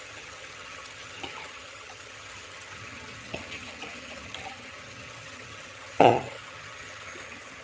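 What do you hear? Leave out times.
Noodles and sauced vegetables sizzling steadily in a hot non-stick frying pan as boiled noodles are dropped in and spread by hand, with a few faint ticks.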